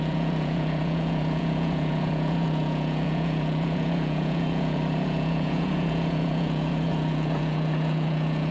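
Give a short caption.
A vehicle engine running at a steady speed with a low, even hum.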